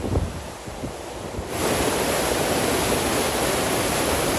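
Flash-flood torrent of muddy water rushing down a rocky ravine bed, with wind buffeting the microphone in gusty low rumbles. About one and a half seconds in it switches to a louder, steady rush of whitewater rapids close by.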